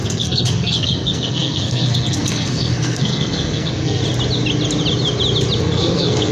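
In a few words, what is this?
chick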